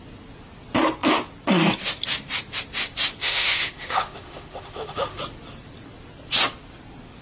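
A person laughing in short breathy bursts: a few single bursts, then a quick run of laughs at about five a second, and one last burst near the end.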